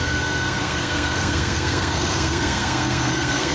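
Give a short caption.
iRobot Roomba s9 robot vacuum running as it drives across a hardwood floor: a steady motor hum with a high, steady whine.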